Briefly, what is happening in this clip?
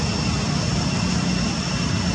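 Steady outdoor background noise.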